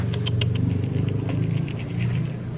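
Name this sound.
cat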